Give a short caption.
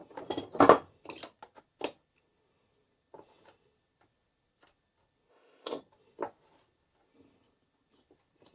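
Clinks, clicks and knocks of small metal tools and parts being handled on a workbench.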